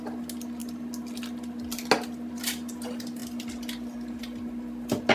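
Dishes and utensils clinking and knocking on a kitchen counter as they are handled: a sharp knock about two seconds in, a quick cluster of knocks around five seconds, another near the end, over a steady hum.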